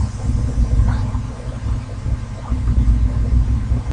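Low, steady background rumble with a faint hiss, no speech.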